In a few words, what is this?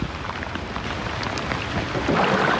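stream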